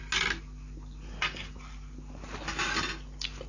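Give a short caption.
Soft chewing of spicy instant noodles, with a few sharp clicks of a fork and chopsticks against plates.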